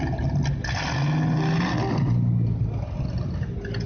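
Late-1950s C1 Chevrolet Corvette's V8 running loudly as the car pulls away slowly, the engine note rising and falling with light blips of throttle.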